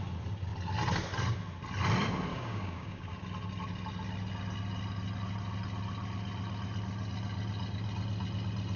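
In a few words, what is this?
car engine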